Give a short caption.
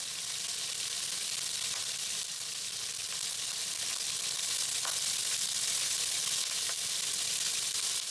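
Chunks of meat searing in a hot pan, a steady sizzle as they are browned to take on colour.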